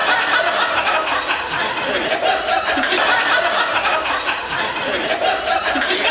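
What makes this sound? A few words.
audience laughter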